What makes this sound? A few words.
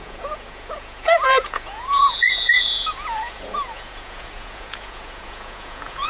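puppy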